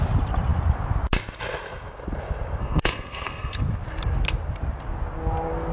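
Two shotgun shots about a second and a half apart, the first the louder, followed by a few sharper, quieter clicks.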